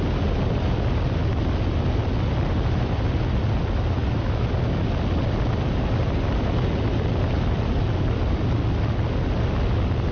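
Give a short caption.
Luscombe light aircraft in level flight, heard from a wing-mounted camera: the steady low drone of its piston engine under a constant rush of airflow over the microphone.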